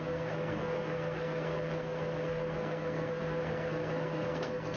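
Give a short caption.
Electric locomotive heard from inside its cab, running slowly at a steady speed with a steady whine and a low hum.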